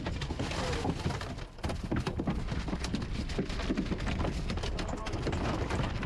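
A freshly landed mahi-mahi thrashing in a boat's fiberglass fish box: quick, irregular knocks and slaps, loudest a little after one and a half seconds in, over wind rumbling on the microphone.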